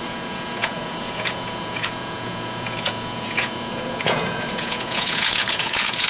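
Baseball cards being handled and flipped through by hand: light scattered clicks, then denser soft rustling and crinkling from about four seconds in, with one sharper click a little after six seconds.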